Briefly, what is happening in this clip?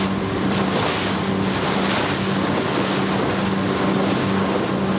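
Motorboat engine running steadily at speed, with the rush of water from the wake and wind on the microphone.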